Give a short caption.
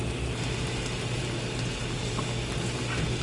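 Automated induction ramen cooker heating a paper bowl of instant ramen: a steady low electrical hum with the broth boiling. A few sharp clicks.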